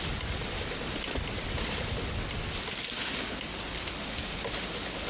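Steady outdoor background hiss with a few faint crackles and snaps scattered through it.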